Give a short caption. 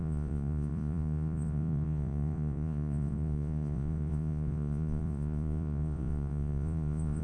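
Airbus A330 jet engines and airframe heard from inside the passenger cabin while the aircraft taxis: a steady, loud drone with a low hum that neither rises nor falls.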